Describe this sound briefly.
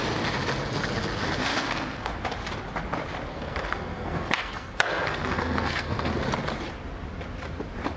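Skateboard wheels rolling on rough concrete paving, with repeated sharp clacks of the board's tail popping and landing.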